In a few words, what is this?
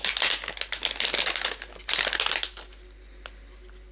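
plastic bag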